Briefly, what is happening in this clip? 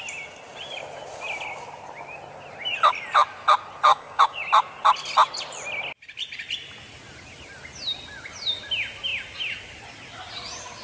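A turkey yelping.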